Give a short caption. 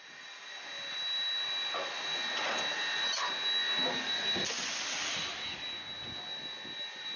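Steam locomotive hissing steam.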